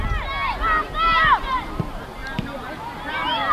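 Distant, high-pitched shouts and calls from youth soccer players and sideline spectators, several voices overlapping, loudest about a second in and again near the end.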